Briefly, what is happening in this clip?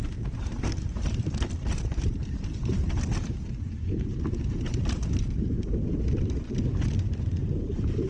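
Mountain bike ridden down a rough singletrack trail: a steady low rumble of tyres and wind buffeting the camera microphone, with frequent irregular clicks and clatters from the bike jolting over rough ground.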